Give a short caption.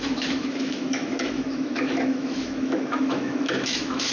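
Irregular short rasping and creaking strokes from hand work on the battery's cable connections, some in quick runs, over a steady low hum.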